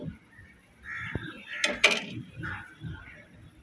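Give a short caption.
Metal spoon clinking and scraping against a steel wok while fried bitter gourd pieces are lifted out onto a plate.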